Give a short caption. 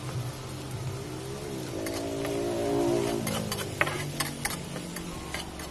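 Chopped scallions frying in oil in a wok, with a faint steady sizzle.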